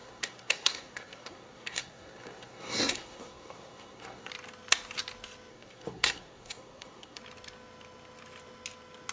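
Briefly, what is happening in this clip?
Plastic parts of a Takara D-98 reissue Transformers G1 Sixshot figure clicking and knocking as it is transformed by hand from jet mode.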